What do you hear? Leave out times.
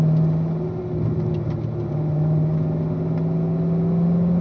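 Road vehicle engine pulling steadily, its pitch creeping slowly upward.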